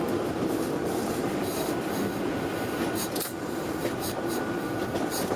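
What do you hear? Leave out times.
Train running over the track, heard from the front cab: a steady rolling rumble with a faint steady whine.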